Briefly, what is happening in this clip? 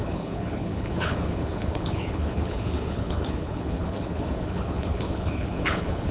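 Computer mouse clicking.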